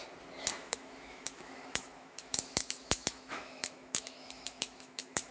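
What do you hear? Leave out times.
Pens tapping and clicking against the phone close to its microphone.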